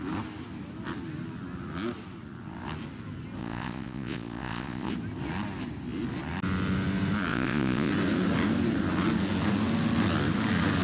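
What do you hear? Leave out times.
Many motocross bike engines running at once.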